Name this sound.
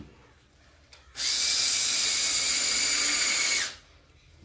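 drill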